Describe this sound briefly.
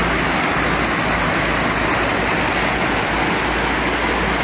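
Rain-swollen mountain stream rushing over rocks, a steady, unbroken wash of water noise.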